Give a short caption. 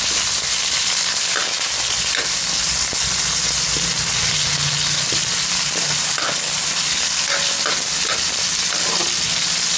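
Oil sizzling in an aluminium wok as sliced garlic, onion, tomato and okra sauté, with a metal spoon clinking and scraping against the pan at irregular intervals.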